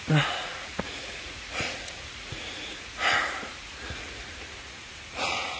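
Heavy breathing of a hiker climbing stairs: four short, loud exhales about every one and a half seconds, the first the loudest, with faint footsteps between them and a light patter of rain.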